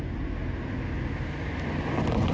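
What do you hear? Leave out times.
Cars driving over a railroad grade crossing, tyres clunking in quick pairs over the rails.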